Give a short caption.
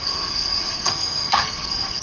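Insects trilling in a steady, high-pitched drone.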